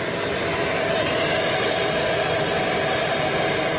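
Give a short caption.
SKIL jobsite table saw's universal motor running with the blade spinning, a steady whine with many tones.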